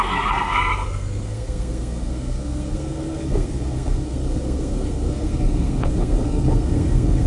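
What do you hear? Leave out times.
Car driving on the road, heard from inside the cabin: a steady low engine and road rumble that grows slightly louder.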